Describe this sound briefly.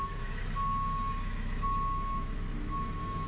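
JCB Super Agri 532-70 telehandler's diesel engine running as the machine moves off.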